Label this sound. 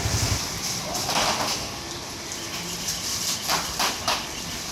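motorcycle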